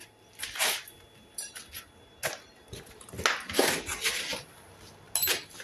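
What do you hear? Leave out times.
Power drill running against the timber patio post.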